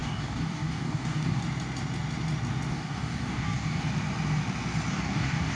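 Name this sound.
tractor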